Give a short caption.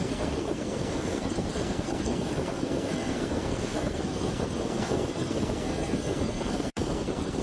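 Express river boat's engine running steadily, a dense drone heard from inside the passenger cabin while the boat is under way.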